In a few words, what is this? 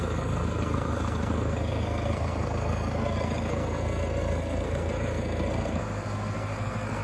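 tractor engine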